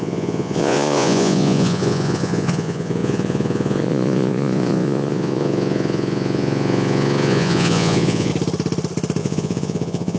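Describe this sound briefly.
Honda TRX450R quad's single-cylinder four-stroke engine being ridden hard, its pitch rising and falling with the throttle.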